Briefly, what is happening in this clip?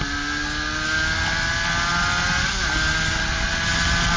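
Benelli 302R's 300 cc parallel-twin engine pulling away from a standstill under full throttle.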